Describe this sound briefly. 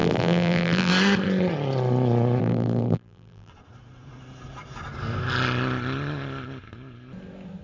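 Rally cars passing one after another on a gravel stage, their engines revving hard, rising and falling in pitch through lifts and gear changes.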